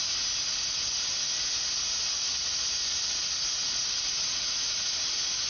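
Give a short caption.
Steady, even hiss of water spray, unchanging throughout.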